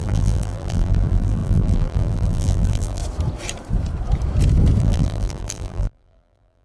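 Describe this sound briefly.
Hand pruning shears and loppers cutting fruit-tree branches: a few sharp snips.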